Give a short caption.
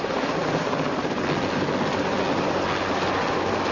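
Westland Wessex helicopter's rotors and turbine engines.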